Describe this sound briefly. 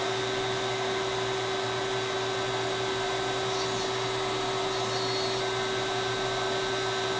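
Compact DeWalt router spinning on a CNC machine's gantry while the machine cuts a part: a steady, even whine that holds one pitch throughout.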